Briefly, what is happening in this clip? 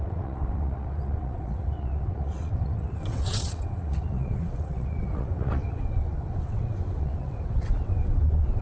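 Hands working loose potting soil and bark mulch around seedlings in a raised bed.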